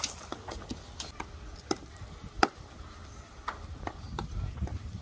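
Cricket net practice: several sharp knocks of a cricket ball off bat and pitch at irregular intervals, loudest about two and a half seconds in and again right at the end, over a low rumble.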